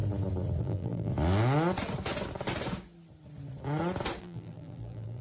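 Mazda RX-7 FD's twin-rotor rotary engine, heard through a large single-tip exhaust, blipped twice from idle. About a second and a half in the revs rise quickly, then a run of sharp pops follows as they fall back. A second, shorter blip comes about three and a half seconds in, before the engine settles back to idle.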